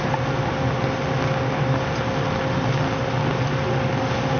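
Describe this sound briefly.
Steady machinery and ventilation hum inside a battleship's fire-control compartment, with a low drone and a thin, steady high whine running through it.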